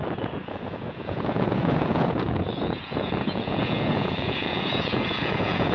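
Airbus A319 airliner's jet engines on final approach with the landing gear down: a steady rushing noise, joined about two and a half seconds in by a high engine whine as the jet draws near.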